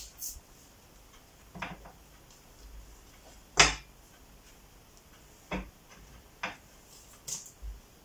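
Scattered light knocks and clicks of kitchen things being handled on a worktop, about ten in all, with the loudest knock about three and a half seconds in.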